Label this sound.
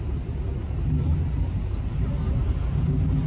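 car engine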